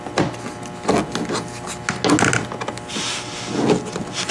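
New plastic windshield cowl panel knocking and rubbing against the car as it is set down and shifted to line its fasteners up with the grommets: a few light taps, with a sharper cluster of knocks a little past the middle.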